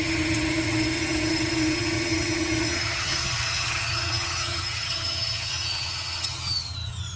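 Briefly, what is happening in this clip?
Hand-held rotary tool with a thin grinding disc running at high speed, grinding away excess diecast metal on a toy car body.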